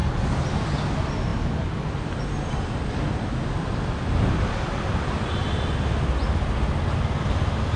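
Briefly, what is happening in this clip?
Steady outdoor din of passing road traffic, a continuous low rumble of engines and tyres, with faint voices of people now and then.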